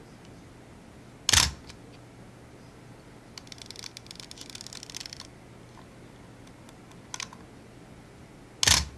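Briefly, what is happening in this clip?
Nikon FM2 mechanical 35mm film SLR handled close up.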